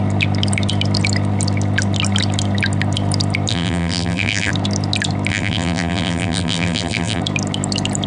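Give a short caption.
Aquarium air bubbler and filter running: a steady low hum from the filter's vibration under constant small pops of air bubbles.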